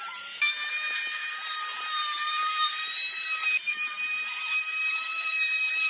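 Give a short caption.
Electric plunge router running at full speed, a steady high whine, as its bit cuts a groove into a pine panel; the pitch wavers slightly as the bit takes load.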